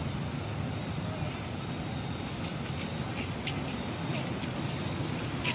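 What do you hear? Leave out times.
Insects droning outdoors: one steady, unbroken high-pitched tone over a low background rumble.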